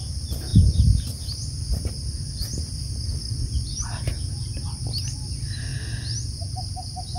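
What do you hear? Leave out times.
Steady high-pitched chorus of insects such as crickets.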